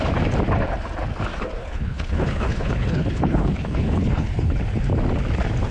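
Wind buffeting the microphone of a camera on a mountain e-bike being ridden over a rough trail, a loud steady rumble, with the bike rattling and clicking irregularly over the ground.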